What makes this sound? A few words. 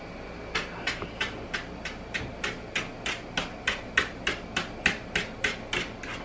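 dog paw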